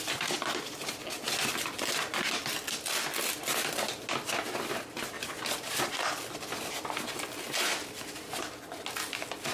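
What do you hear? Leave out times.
Kraft masking paper and blue painter's tape being peeled off a book cover and crumpled: a continuous run of irregular crinkling and rustling, with sharper crackles now and then.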